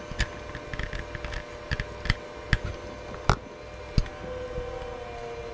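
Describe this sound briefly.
A metal hand tool clicking and tapping against a bolt as a wiring harness ground wire is fastened to the ground strap.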